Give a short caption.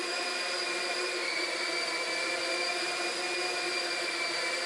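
Small quadcopter drone flying, its motors and propellers giving a steady high whine that wavers a little in pitch with the throttle.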